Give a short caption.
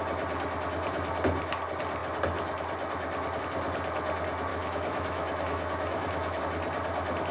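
Sieg SX2P mini mill running under load, its spinning cutter milling a block of aluminium with a steady motor hum and cutting chatter.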